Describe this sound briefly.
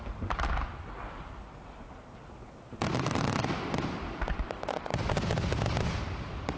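Aerial firework shells bursting overhead in rapid succession, many sharp bangs with echoing rumble between them.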